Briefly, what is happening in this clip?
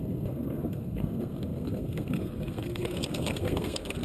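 Mountain bike riding fast down a rough dirt and gravel singletrack: a continuous rumble and rattle of knobby tyres and suspension over the ground, with a short faint hum now and then.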